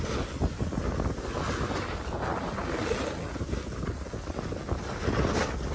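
Wind buffeting the microphone of a moving snowboarder's camera, over the steady scrape of a snowboard sliding on groomed snow, with a harsher swell right at the start and another near the end.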